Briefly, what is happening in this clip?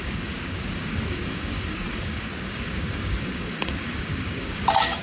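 Handling sounds from a small food packet.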